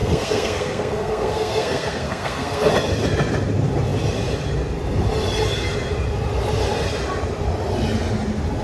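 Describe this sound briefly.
Freight train cars rolling past, with wheels squealing and a regular repeating clatter from the wheels over the rail.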